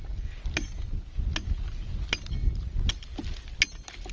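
Prospecting pick striking and digging into stony ground, a sharp chop about every three-quarters of a second, over a steady low rumble of wind on the microphone.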